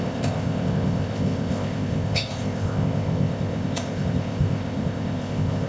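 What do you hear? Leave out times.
A metal spoon clinking and scraping against a steel pan as curry is stirred, in scattered sharp taps.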